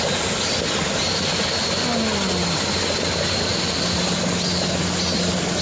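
Cicadas singing: a steady, high buzzing drone that sets in about a second in, with several short rising-and-falling swells near the end, over the steady hiss of a running mountain stream.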